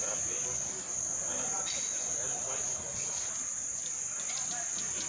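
A chorus of insects chirring steadily at one high pitch, over faint outdoor background noise.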